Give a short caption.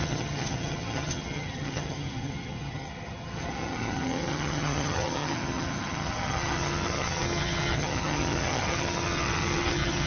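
Lamborghini Huracán Super Trofeo EVO2's naturally aspirated V10, heard from inside the cockpit at racing speed.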